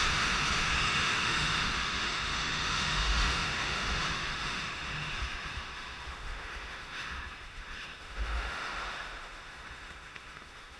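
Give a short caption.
Wind rushing over the camera's microphone, with skis hissing over groomed snow on a fast downhill run, swelling and easing with the turns.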